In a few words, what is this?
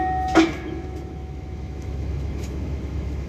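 metal clank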